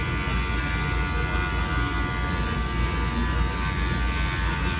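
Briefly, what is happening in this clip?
Electric dog grooming clippers running steadily while shaving a schnauzer puppy's coat short.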